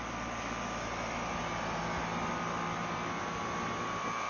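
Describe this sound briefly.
Outdoor central air-conditioning condenser unit running: its fan and compressor make a steady whooshing hum with a steady mid-pitched tone.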